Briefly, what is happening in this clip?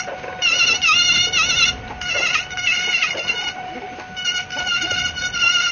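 Pen-style electric rotary carving tool whining at a high pitch as its bit carves ngọc am wood.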